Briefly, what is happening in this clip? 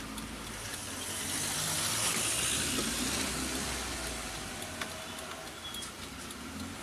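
Cabin sound of a first-generation VW Voyage under way: the engine's low, steady running note with road and tyre noise.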